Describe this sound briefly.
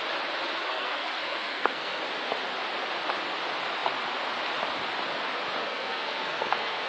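Steady rush of flowing water, with a few faint ticks scattered through it.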